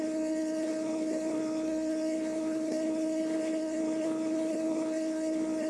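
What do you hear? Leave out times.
Cessna 172N's four-cylinder Lycoming engine and propeller running in flight, heard from outside the fuselage with wind rushing past the microphone: a steady drone with a strong hum.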